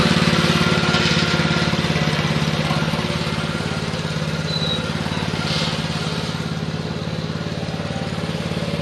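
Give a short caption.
Baja mini bike's 196 cc single-cylinder engine, fitted with a Tillotson carburetor, being pull-started.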